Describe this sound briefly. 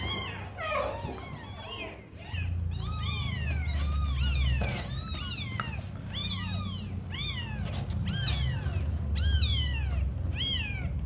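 Newborn kittens mewing: a long run of short, high-pitched cries that rise and fall, mixed with the mother cat's lower meows.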